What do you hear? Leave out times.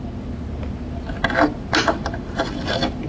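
Light metallic clicking as a greased threaded bridge stud is twisted by hand into its insert in the guitar top.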